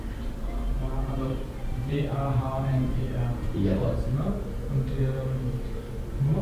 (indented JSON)
{
  "title": "cologne, deutz, bruegelmannstr, autovermietung",
  "date": "2008-12-30 14:18:00",
  "description": "im büro einer autovermietung, morgens\nsoundmap nrw: social ambiences/ listen to the people - in & outdoor nearfield recordings",
  "latitude": "50.94",
  "longitude": "6.99",
  "altitude": "48",
  "timezone": "Europe/Berlin"
}